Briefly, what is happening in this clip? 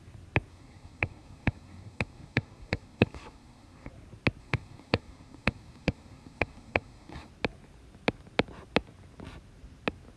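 Stylus clicking and tapping on a tablet surface while words are handwritten.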